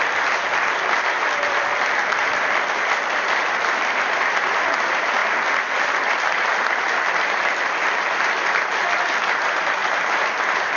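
Steady applause from many people clapping at once: a line of footballers and a crowd applauding together.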